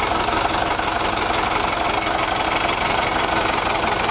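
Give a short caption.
Lister stationary diesel engine running steadily at constant speed, with an even beat of firing pulses.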